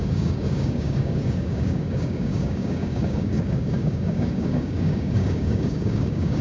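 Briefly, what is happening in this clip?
Empty coal train's cars rolling past at speed, a steady rumble with the wheels clacking continuously.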